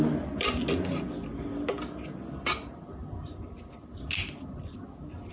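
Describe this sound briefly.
Sharp plastic clicks and taps at irregular intervals as car remote-key shells and a black flip-key housing are handled and fitted together.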